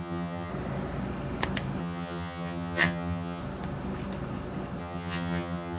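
A handful of sharp, sparse clicks, one every second or so, from a steel hook pick and tension tool working the pin stack of a brass Yale-style pin-tumbler cylinder during single-pin picking, over a steady low hum. The picker is probing pin four, which keeps going into an overset.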